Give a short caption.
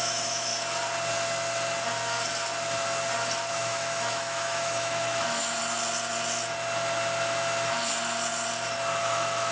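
CNC milling machine spindle running at about 6800 RPM with a 1/8" cutter milling the front lightening panels of a 1911 slide: a steady spindle whine.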